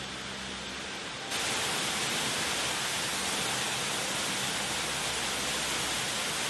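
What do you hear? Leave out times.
Fountain water splashing and rushing steadily.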